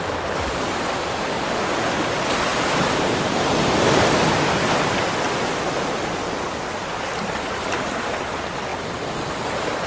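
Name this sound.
ocean waves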